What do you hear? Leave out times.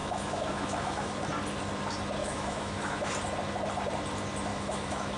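Aquarium water bubbling and trickling steadily, with many small pops and ticks, over a steady low hum.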